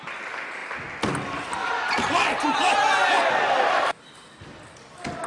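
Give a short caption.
Several voices calling and shouting in a large hall, with a few sharp knocks among them.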